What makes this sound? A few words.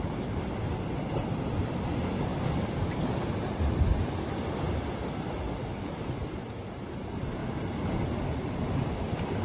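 ocean waves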